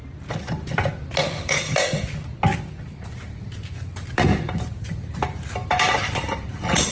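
Irregular sharp metallic clanks and knocks as the heavily rusted cylinder liner of a D24 engine block is worked loose, with a short quieter stretch in the middle.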